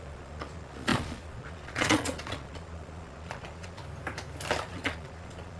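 Scattered handling noise close to the microphone: a few clicks and short rustles, loudest about one and a half seconds in.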